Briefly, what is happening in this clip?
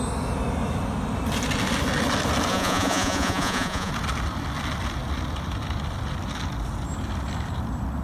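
Twin propeller motors of a radio-controlled OV-10 Bronco model landing and taxiing.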